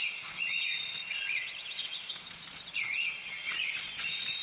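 Guinea pigs munching and tugging at fresh grass: a run of faint crunches and rustles. Short high, wavering chirps sound over it, in about three groups.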